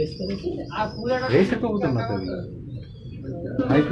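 High-flyer domestic pigeons cooing in their wire cages, with a man's voice over them.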